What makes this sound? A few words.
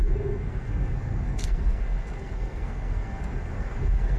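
car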